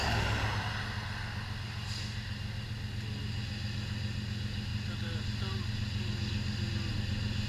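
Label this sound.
freight train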